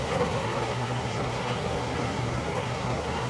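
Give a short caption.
New Holland 8060 combine harvester running steadily at work in barley, its engine and threshing machinery giving a constant drone while the unloading auger pours grain into a trailer.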